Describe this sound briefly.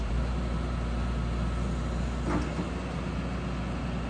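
Hyundai R170W-7A wheeled excavator's diesel engine running under hydraulic load.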